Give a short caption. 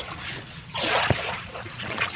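Shallow seawater splashing and swishing in irregular bursts as a stick and a metal pole stir through it.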